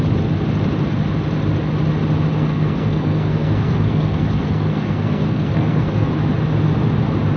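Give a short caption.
Steady engine hum and road noise heard from inside a van's cabin while cruising on a highway.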